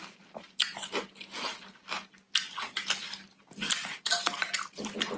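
Close-miked chewing of Korean cold noodles (naengmyeon) in iced broth: irregular crunchy bites and mouth noises.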